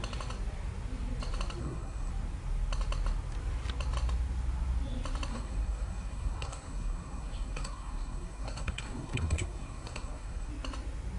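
Irregular clicks of a computer mouse and keyboard, many coming in quick pairs, over a low steady hum.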